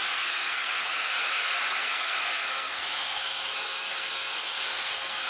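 A 650-watt angle grinder with a cutting disc running free at full speed, not cutting anything: a steady motor whine over a loud hiss.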